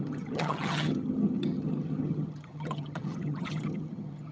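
Wind rumbling on the microphone over water moving around dock pilings, with a short hissing rush about a second in.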